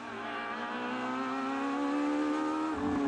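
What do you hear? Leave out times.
Renault Clio S1600 rally cars driven hard through a hairpin one after another: each engine revs high, drops sharply on braking and downshifts, and climbs again through the gears on the way out, about three passes in all.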